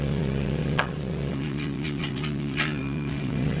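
A sharp knock about a second in, then a run of metallic clicks and knocks, as the old exhaust tip is worked loose by hand from the pickup's exhaust pipe. A steady low hum drones underneath.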